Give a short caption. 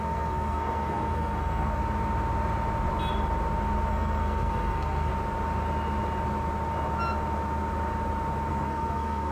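Steady background noise: an even hiss with a constant high-pitched whine and a low hum underneath, unchanging throughout.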